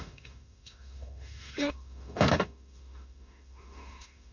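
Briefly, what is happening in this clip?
Scattered sharp knocks and clicks.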